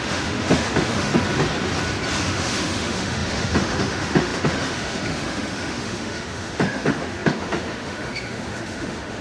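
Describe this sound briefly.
Freight train of covered hopper and tank cars rolling past close by: a steady rumble of wheels on rail.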